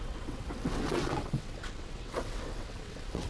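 Rustling and scattered soft knocks of plush toys and objects being handled and moved about close to a handheld camera, the loudest cluster a little after half a second in.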